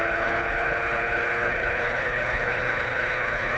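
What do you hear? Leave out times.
2008 Yamaha R6's inline-four sport-bike engine heard from a camera mounted on the bike, pulling through the gears.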